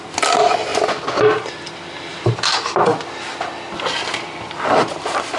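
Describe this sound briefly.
A knife slitting the tape seal on a sealed trading-card box, with irregular scrapes, swishes and light clicks as the box is handled and turned.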